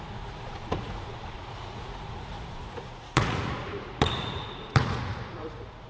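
A basketball bouncing on a hardwood gym floor, echoing in the hall. There is a light bounce about half a second in, then three loud bounces a little under a second apart near the end.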